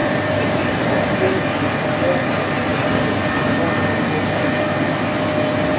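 Steady running noise inside a Mark 3 coach of an InterCity 125 (HST) travelling at speed: wheels rolling on the rails, with a few faint steady tones over the even rumble.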